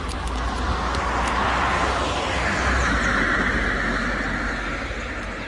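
A vehicle passing: a rushing noise that swells toward the middle and then fades, over a low steady rumble.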